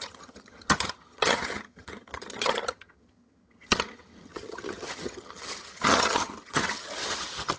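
Metal jewelry (bracelets, rings, earrings) clinking and rattling in a plastic tackle box tray as it is sorted by hand, with clatters of the plastic box and crinkling of bubble wrap being handled in the second half.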